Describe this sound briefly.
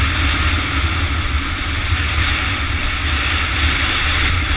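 Wind rumbling on the microphone of a GoPro on a mountain bike running fast down a loose gravel track, over a steady hiss and crunch of the tyres on stones and the bike rattling.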